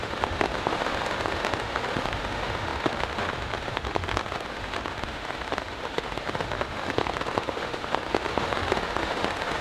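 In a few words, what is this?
rain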